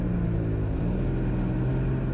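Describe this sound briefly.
Snowmobile engine running and moving off at low speed, its pitch rising and falling with the throttle.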